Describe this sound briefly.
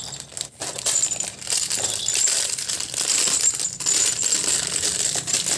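Clear plastic wrapping crinkling and rustling as a parcel is unwrapped by hand and its bagged contents are handled, with two short pauses.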